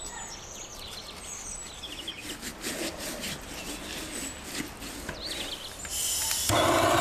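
Hands rubbing coarse salt into the skin of a raw duck, with birds chirping. Near the end a handheld gas torch starts with a sudden hiss, then runs loudly and steadily.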